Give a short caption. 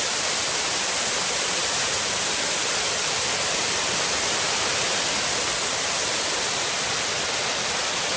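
Loud, steady hiss of steam escaping from the Gresley A4 Pacific steam locomotive Bittern as it stands in the station.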